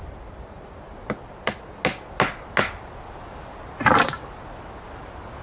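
Five sharp knocks of a hatchet's poll hammering on a wooden pole, about three a second, followed about a second and a half later by one louder, longer rough noise.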